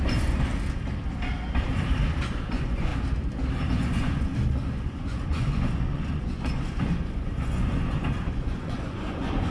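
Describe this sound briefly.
Freight train of BOXNHL open steel wagons rolling past, steel wheels clicking over the rail joints over a steady low rumble.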